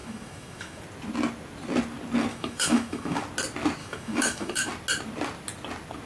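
Metal chopsticks clicking and tapping against a plastic food container while food is picked up, a handful of short sharp clicks, most of them in the middle of the stretch.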